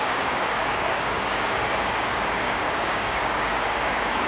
Ленинский пр-т., Москва, Россия - Ordzhonikidze street
The beginning of Ordzhonikidze street. You can hear cars passing through puddles, snow melting, and water dripping from the roofs. Warm winter.
Центральный федеральный округ, Россия, 29 January 2020, 22:02